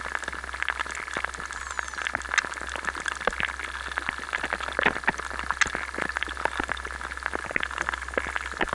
Stabulankiai, Lithuania, swamp underwater
Hydrophone in the swamp
Utenos apskritis, Lietuva, September 2021